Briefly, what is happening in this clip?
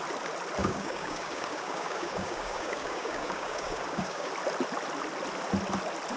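Steady rush of a shallow river flowing over stones, with a few light knocks scattered through it.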